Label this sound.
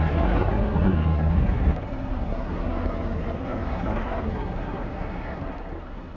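engine drone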